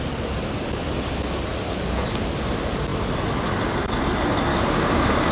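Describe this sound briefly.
Steady hiss of car tyres on a wet road as traffic passes close by.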